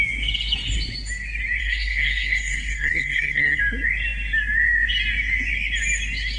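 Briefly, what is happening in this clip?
Birds chirping and singing, faint: many short high calls overlapping without a break.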